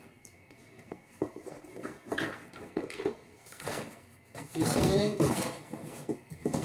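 Handling noise of an unboxing: hard plastic vacuum-cleaner accessories knocking and clicking as they are taken out and set on a table, with the cardboard box rustling and scraping, loudest for about a second some four and a half seconds in.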